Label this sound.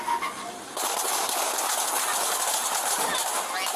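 police siren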